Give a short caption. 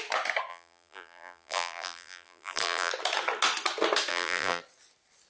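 Clear plastic packaging tray and plastic wrap crackling and crinkling as they are handled, in several bursts.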